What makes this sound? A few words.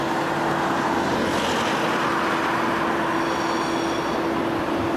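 train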